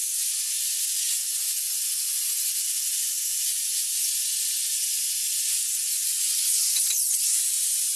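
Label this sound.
hiss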